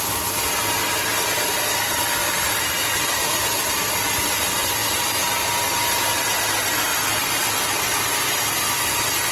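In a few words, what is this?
sawmill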